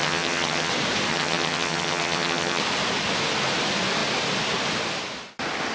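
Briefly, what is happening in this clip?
Rushing white water of river rapids, a steady loud hiss of water over rocks.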